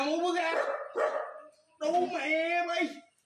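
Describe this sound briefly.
A man yelling loudly at someone in several long, drawn-out outbursts with brief pauses between them, too slurred and strained for the words to come through.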